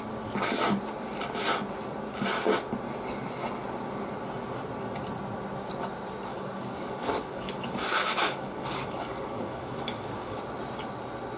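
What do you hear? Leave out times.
Eating sounds from a person having Chicken Ramen instant noodles with bread.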